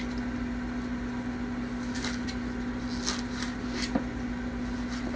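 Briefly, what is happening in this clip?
A kitchen knife slicing through green onion stalks on a cutting mat, soft short cuts scattered throughout, over a steady low hum.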